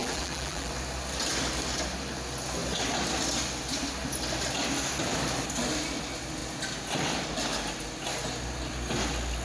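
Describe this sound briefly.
Hydraulic excavator engine running steadily while its bucket breaks up a concrete building frame, with irregular knocks and crashes of falling concrete.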